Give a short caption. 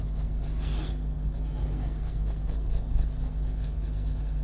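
Pencil scratching on paper in short shading strokes, with a couple of brief louder strokes, over a steady low hum.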